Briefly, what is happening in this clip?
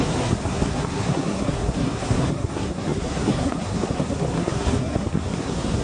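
Steady wind rush over the microphone mixed with the low road and tyre noise of a car driving at speed.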